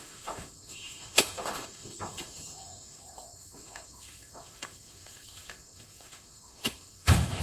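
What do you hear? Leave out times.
Oil palm fruit bunches being hoisted with a long pole onto a heaped truck load.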